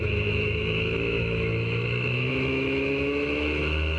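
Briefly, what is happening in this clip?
Single-cylinder four-stroke engine of a YCF 125cc pit bike, heard up close from on board. The revs fall as the bike slows.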